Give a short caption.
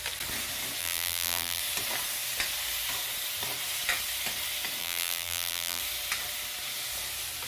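Oil sizzling in a wok as flaked fried fish is sautéed with garlic, onion and tomato, with short scrapes and clinks of stirring against the pan.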